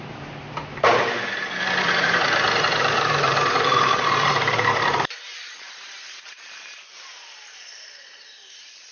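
Abrasive cutoff saw (chop saw) running, then its cutting disc grinding through steel tubing for about four seconds. The grinding stops abruptly and the coasting wheel's whine falls slowly in pitch as it spins down, with a click near the end.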